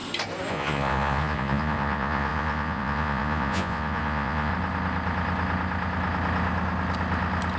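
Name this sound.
truck engine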